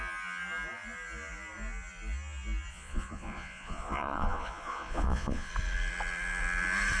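Small two-stroke glow-fuel engine of a 4WD nitro RC truck running and revving, with a sharp thump about five seconds in and a high steady whine near the end.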